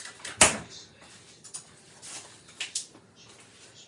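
Kitchen cupboard door shutting with a sharp bang about half a second in, followed by a few lighter knocks and clicks.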